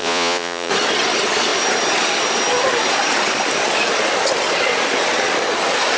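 Steady hiss-like background noise of a busy station concourse, with faint ticks here and there and no low rumble.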